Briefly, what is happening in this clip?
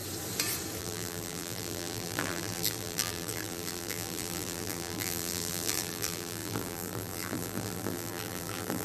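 Diced onions sizzling in butter in a stainless steel pan, sautéed to soften without browning, with a metal spoon clicking and scraping against the pan as they are stirred.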